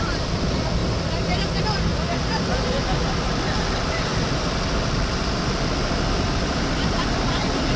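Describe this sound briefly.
Engine and road noise inside a moving passenger vehicle's cabin: a steady, loud drone whose low engine note shifts now and then as the vehicle changes speed, with people talking over it.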